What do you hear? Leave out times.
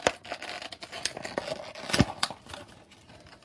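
A small Hatchimals toy egg being hatched open by hand: crinkling and tearing with many sharp clicks and snaps.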